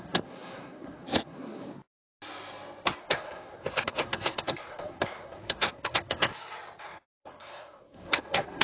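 Small magnetic balls clicking as they snap together one by one: single sharp clicks about once a second, then a quick irregular run of clicks, broken twice by brief dead silences.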